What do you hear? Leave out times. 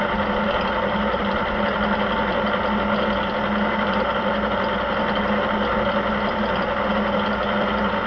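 Milling machine spindle starting up and running steadily with a boring head spinning, a steady mechanical hum with several held tones.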